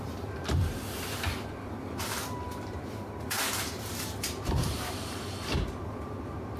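Sliding lids of an ice-cream chest freezer being slid and knocked as someone reaches into it. There is a sharp bang about a second in, then scraping and a few more knocks.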